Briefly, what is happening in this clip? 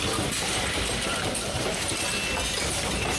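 Automatic assembly machine for 6205 ball bearings running: a steady mechanical clatter with frequent sharp metallic clicks and clinks of steel balls and bearing rings.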